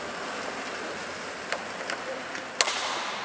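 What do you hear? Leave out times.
Steady whirr of bicycle tyres spinning on training rollers, with several sharp clicks.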